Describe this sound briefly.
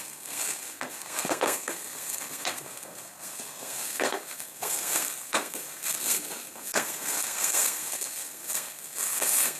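Bubble wrap crinkling and rustling in irregular bursts as ferrets scramble over and through it, with scattered sharp clicks.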